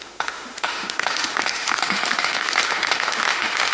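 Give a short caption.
Applause from a group of senators.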